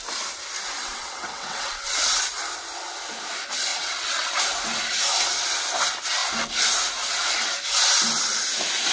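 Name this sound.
scraping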